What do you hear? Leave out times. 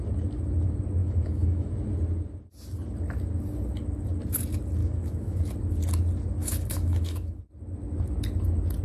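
Close-miked eating sounds: biting into and chewing chow mein noodles and spring rolls, with many short wet mouth clicks over a steady low hum.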